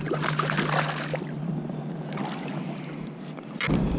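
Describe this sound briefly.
Water splashing as a hooked largemouth bass is scooped into a landing net beside a kayak.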